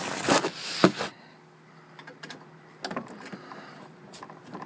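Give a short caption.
Hand tools and refrigerant hose fittings being handled: irregular metal clinks, clicks and rustles.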